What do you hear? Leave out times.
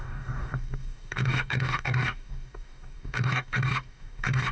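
A vehicle engine running with a steady low hum.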